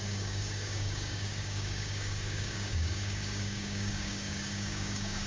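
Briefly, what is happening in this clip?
Washing machine running.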